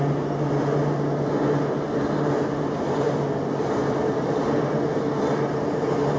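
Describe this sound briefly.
Two-stroke EMD locomotive diesel engine from a GT-26 running steadily on a test stand, a loud even engine note with a constant low hum.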